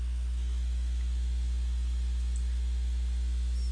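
Steady electrical mains hum: a loud, unchanging low drone with a stack of higher buzzing overtones, the hum that lies under the whole recording.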